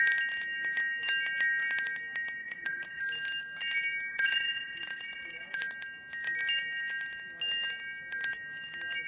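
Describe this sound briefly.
Wind chimes ringing: a cluster of held high tones struck again and again at uneven intervals.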